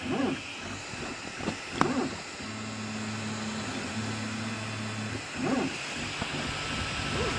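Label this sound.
3D printer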